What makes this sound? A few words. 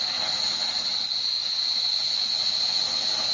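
firework fountain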